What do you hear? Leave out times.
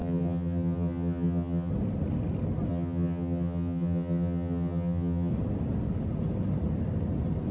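Jet airliner cabin noise during the climb after takeoff: a loud, steady roar of the engines and rushing air, with a steady hum running through it.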